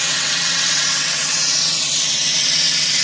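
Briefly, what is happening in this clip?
Sandblasting log siding: the steady, dense hiss of the blast nozzle over an engine running at a constant speed.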